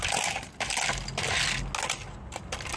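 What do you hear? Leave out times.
Wooden-handled claw hammer smashing an old laptop on concrete.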